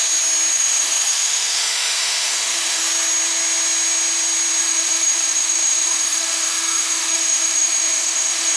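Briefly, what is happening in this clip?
Festool OF 2000 E/1 plunge router running at speed while cutting a disc from plywood on a circle-cutting jig: a steady high whine from the motor over the hiss of the bit in the wood.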